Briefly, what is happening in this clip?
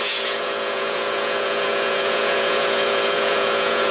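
Air compressor running steadily.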